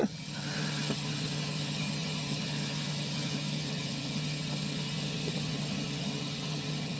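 Compressed air hissing through an air chuck into a nearly flat tractor tyre as it is reinflated from about 4 to about 20 psi, over a steady motor hum. The hiss settles in about half a second in and holds steady.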